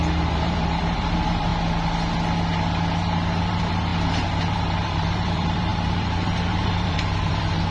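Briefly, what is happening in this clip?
Kubota M8540 tractor's four-cylinder diesel engine running at a steady, unchanging speed while the tractor works its front blade.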